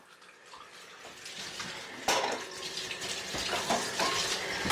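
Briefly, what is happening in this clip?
Kitchen tap running into the sink, with dishes and utensils clinking now and then.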